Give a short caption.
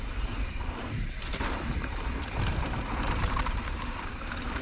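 Mountain bike riding fast down a dry dirt trail: wind buffeting the camera microphone as a steady rumble, with scattered clicks and knocks from the tyres and bike over the rough dirt.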